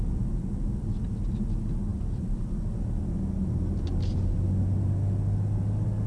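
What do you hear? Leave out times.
Inside the cabin of a BMW 750d xDrive on the move: a steady low rumble of its quad-turbo diesel straight-six and the tyres on the road.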